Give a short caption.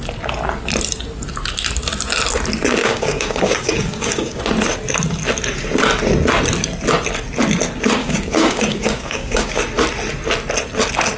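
Close-up eating sounds: biting and chewing a slice of pizza topped with waffle fries, melted cheese and ham, with irregular sharp crunches throughout.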